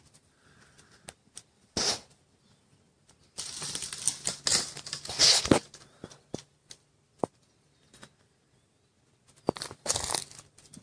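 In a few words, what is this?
dry leaves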